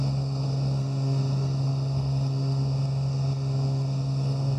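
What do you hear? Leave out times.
Lycoming piston engine and pusher propeller of a Velocity XL aircraft running at steady power in flight, heard inside the cabin as a loud, even drone with a strong low hum.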